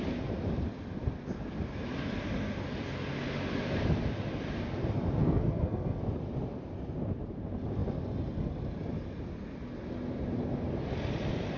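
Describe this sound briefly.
A car driving on the road: engine running under steady tyre and wind noise, its note shifting a little in pitch as the speed changes.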